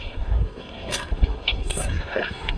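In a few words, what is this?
fish splashing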